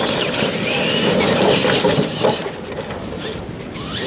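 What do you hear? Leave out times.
Electric motors and gearboxes of Tamiya Clod Buster-type radio-controlled monster trucks whining, rising and falling in pitch as the trucks speed up and slow down.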